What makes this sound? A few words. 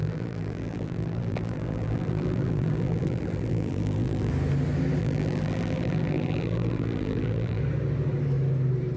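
car engine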